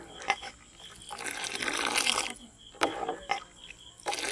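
Metal ladle clinking against a steel pot and scraping through thickened, boiled-down milk as it is stirred: sharp clinks with longer rough scraping strokes in between.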